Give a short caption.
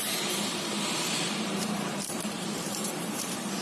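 Plastic craft wire strands rustling and rubbing against each other and the cloth as hands handle them and start a knot: a few brief scratchy swishes with small clicks.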